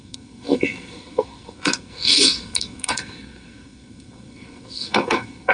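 Scattered sharp clicks from a laptop being clicked through on-screen menus, about half a dozen, irregularly spaced, with a short soft rush of noise about two seconds in.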